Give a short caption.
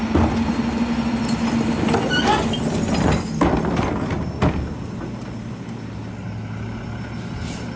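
McNeilus rear-loader garbage truck running with a steady hum while plastic recycling carts are tipped and banged against its hopper, with several knocks and a few high metallic squeals.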